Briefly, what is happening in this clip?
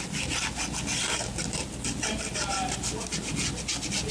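An ink pad rubbed along the edges of a book-page paper pocket.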